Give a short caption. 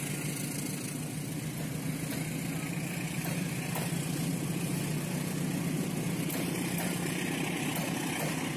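Passenger train passing slowly alongside the platform.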